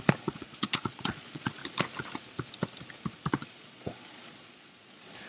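Typing on a computer keyboard: a quick run of key clicks for about three and a half seconds, then a single click about four seconds in.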